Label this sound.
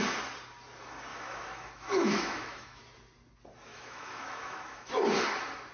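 breathing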